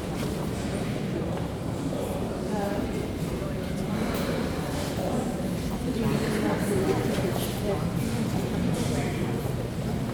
Royal Academy of Arts, Burlington House, Piccadilly, Mayfair, London, UK - Charles I: King and Collector Exhibition, Royal Academy of Arts.
Recorded walking through the Royal Academy Charles I: King and Collector exhibition.
Recorded on a Zoom H2n